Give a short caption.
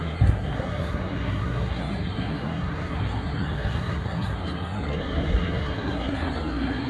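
Steady low hum of distant vehicle traffic.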